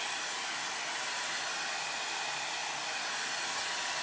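Handheld blow dryer running steadily, an even rush of air.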